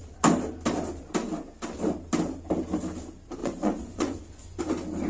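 Spatula scraping and knocking against an aluminium steamer pot in short strokes, about two a second, as cooked corn rice is scooped and stirred.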